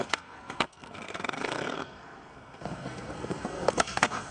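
Skateboard wheels rolling over brick and concrete with sharp clacks of the board hitting, two close together near the start and two more about four seconds in.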